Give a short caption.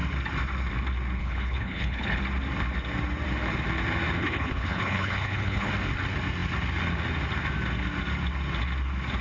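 Street stock race car's engine at racing speed, heard from on board: a loud, continuous run whose pitch climbs again and again as the car accelerates out of the turns.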